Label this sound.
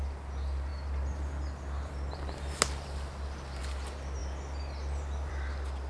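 woodland ambience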